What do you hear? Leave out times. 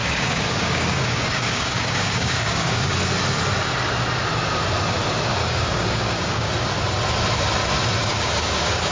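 V-twin cruiser motorcycle engine running with a steady low rumble.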